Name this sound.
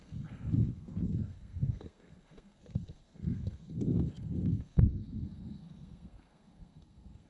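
horse hooves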